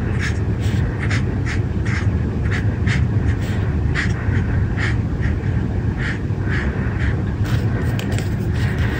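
Felt tip of a Stampin' Blends alcohol marker stroking across cardstock: faint, short, scratchy swishes, about two a second, as petals are coloured in quick flicked strokes.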